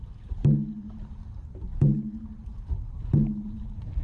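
Dragon boat drum struck three times at an even pace, about one beat every second and a third, each hit ringing briefly, setting the paddlers' stroke.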